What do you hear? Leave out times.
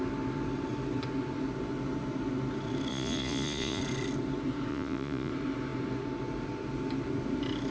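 Wood lathe running steadily while a 1-inch skew chisel cuts a spinning juniper spindle, the hiss of each cut coming and going in about five passes.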